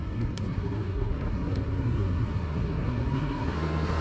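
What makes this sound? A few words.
road traffic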